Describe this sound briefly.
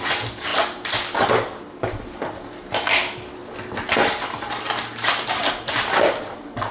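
Foil-and-plastic trading card pack wrappers crinkling and crackling as they are handled and torn open.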